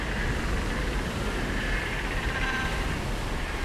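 A huge macaroni penguin colony calling all at once: a steady, dense din of many overlapping braying calls, over the low rumble of surf.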